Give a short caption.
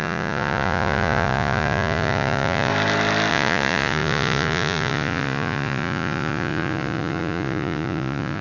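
Motorcycle engine heard from onboard on a circuit lap. Its pitch climbs and falls again and again as the bike accelerates, changes gear and slows for corners, with steady wind rush on the microphone.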